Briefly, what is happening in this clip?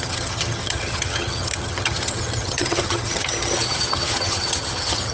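Freshly lit kindling on top of an upside-down campfire crackling, with many sharp, irregular pops as it catches.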